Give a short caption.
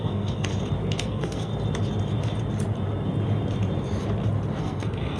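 Sheet of origami paper rustling and crinkling as it is folded and creased by hand, with scattered small crackles over a steady low hum.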